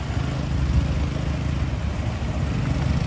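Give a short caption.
Engines of trucks and buses idling and creeping in a traffic jam, a steady low rumble with a few short louder peaks.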